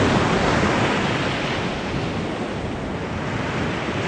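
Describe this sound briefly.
Ocean surf breaking and washing up the beach in a heavy swell, the rush rising and falling in surges, with wind buffeting the microphone.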